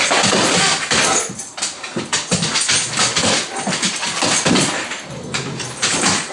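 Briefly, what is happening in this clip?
Great Pyrenees dogs playing rough together.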